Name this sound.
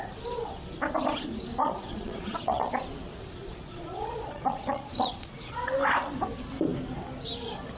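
chicken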